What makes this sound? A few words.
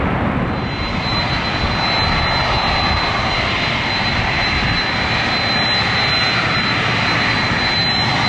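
jet engine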